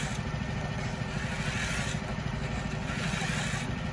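An engine running steadily throughout, with shovels and a rake scraping over fresh asphalt in several long strokes.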